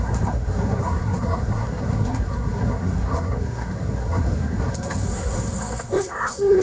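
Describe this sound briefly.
Train running with a steady rumble heard from the driver's cab.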